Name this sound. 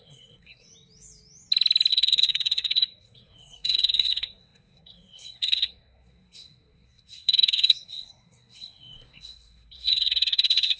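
songbird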